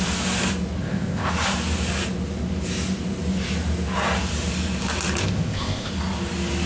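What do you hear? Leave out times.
Hair being brushed close to a sensitive microphone: a continuous scratchy swishing of bristles through hair.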